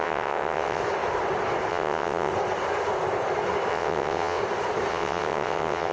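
CrossCountry High Speed Train (power cars 43239 and 43304) running through the station, its Mk3 coaches passing with a loud, steady rumble of wheels on rail.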